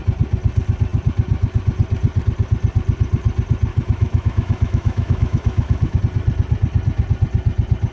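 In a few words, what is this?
boat engine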